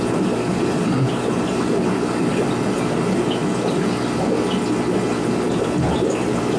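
Steady bubbling and trickling of aquarium water, the constant background of a running fish tank.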